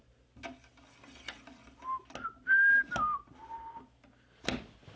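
A person whistling a short run of five clear notes, the loudest held high in the middle and the last one lower, over light clicks and taps of a brass cleaning rod working in a .22 rifle barrel, with a sharper knock near the end.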